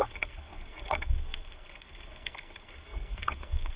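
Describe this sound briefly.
Underwater noise picked up by a camera on a wooden speargun barrel as the spearfisher swims: a low water rumble with irregular clicks and knocks, and a few louder thumps.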